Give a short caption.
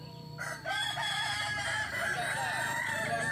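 Several kukuak balenggek roosters crowing in turn and overlapping.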